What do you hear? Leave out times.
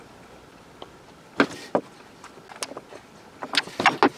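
Scattered sharp clicks and knocks of handling on a workbench: plywood pieces, a steel square and a one-hand bar clamp being set against one another.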